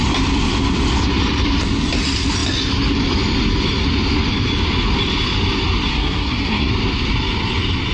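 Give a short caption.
Freight train of open wagons rolling past.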